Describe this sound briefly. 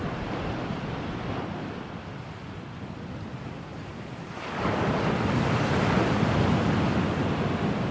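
Ocean surf washing on a shore, a steady rush of waves.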